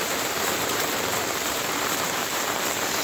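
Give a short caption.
Heavy rain pouring steadily onto a flooded road, a dense even hiss of drops splashing into standing water.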